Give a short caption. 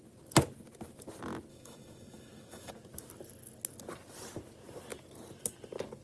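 A plastic clay knife scraping and picking at packing tape on a cardboard toy box: scattered small scrapes and ticks.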